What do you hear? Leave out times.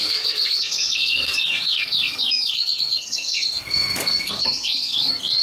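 Many aviary finches chirping and twittering without a break, quick high notes and trills overlapping, with a flutter of wings as a bird flies across the flight.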